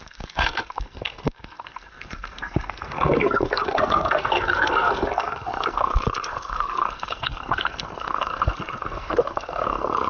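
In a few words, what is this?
water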